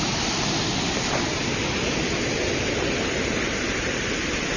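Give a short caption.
Waterfall rushing steadily, an even hiss of falling water with no let-up.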